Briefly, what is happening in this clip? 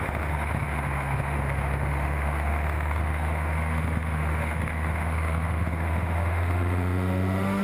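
1968 Seeley Norton Commando's parallel-twin engine racing under hard acceleration, heard onboard.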